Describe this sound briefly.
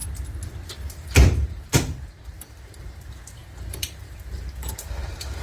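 Keys jangling in a car's ignition as the key is turned to switch on the electrics.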